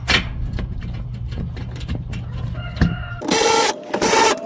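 A sharp plastic click as a fastener is pressed into the plastic underbody cover, followed by lighter clicks. About three and a half seconds in, a loud, harsh, pitched sound comes in three bursts.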